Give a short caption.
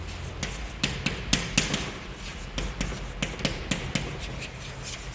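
Chalk writing on a blackboard: a quick run of short taps and scratches as letters are formed.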